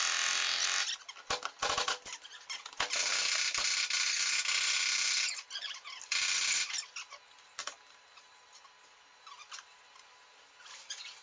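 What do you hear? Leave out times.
Paintless dent repair on a car door panel.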